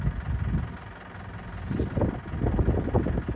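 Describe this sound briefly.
A vehicle's engine idling steadily.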